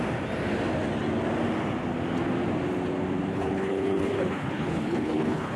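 Steady rushing outdoor background noise, with a distant engine's low drone coming up for a few seconds in the middle and fading again; no birdsong.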